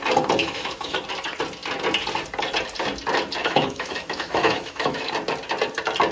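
Irregular crackling and small pops from freshly fried boneless chicken and the hot oil beneath it as the lifted fryer basket drains.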